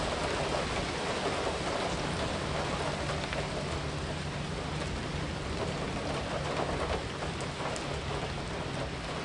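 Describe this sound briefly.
Heavy thunderstorm rain pelting a flooded sidewalk and lawn, drops splashing into standing water hard enough to raise bubbles.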